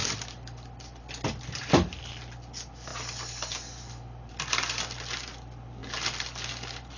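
Plastic takeout packaging rustling and crinkling as it is handled and opened, in several spurts, with two sharp knocks about one and a half seconds in.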